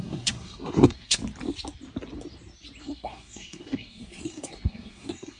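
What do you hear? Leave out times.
A horse's breathing and mouth noises close to the microphone: irregular soft clicks and rustles.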